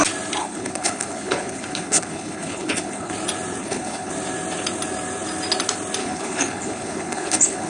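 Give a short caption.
Wood lathe running while a drill bit in the tailstock chuck bores into a spinning walnut blank.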